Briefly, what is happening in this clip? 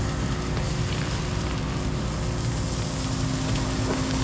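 Caterpillar 335 excavator's diesel engine and hydraulics running steadily under load while it works.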